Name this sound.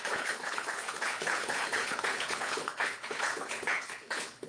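applause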